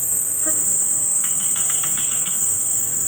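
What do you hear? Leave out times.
Steady high-pitched insect drone, like crickets or cicadas, with a few short chirps scattered through it.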